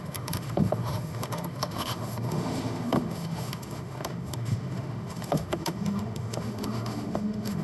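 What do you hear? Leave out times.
Scattered sharp clicks and scrapes of plastic and rubber being handled as a new rubber grommet is worked onto a Mini Cooper door mirror's plastic base, over a steady low hum.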